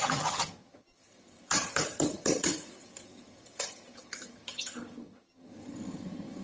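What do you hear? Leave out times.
Apple being grated on a metal hand grater into a glass bowl.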